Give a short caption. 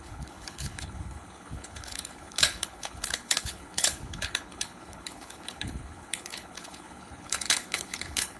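Stiff clear plastic blister packaging crackling and clicking as it is cut with scissors and bent and pulled apart by hand: irregular sharp crackles that come in bunches.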